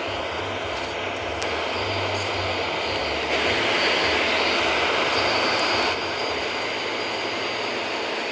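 Steady road noise inside a moving car: tyres hissing on a wet highway over a low engine hum. The hiss grows louder for a couple of seconds near the middle.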